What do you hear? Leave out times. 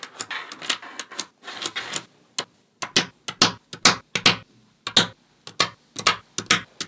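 Small magnetic balls clicking and snapping together as rows of them are laid down and pressed into place.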